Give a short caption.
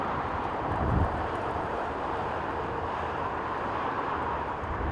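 Jet airliner engines during landing and rollout, a steady rushing with a faint steady whine, while a gale-force gusty wind buffets the microphone with low thumps now and then.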